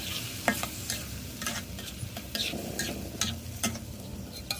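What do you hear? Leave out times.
Ground pork and wet wolffia frying in a wok.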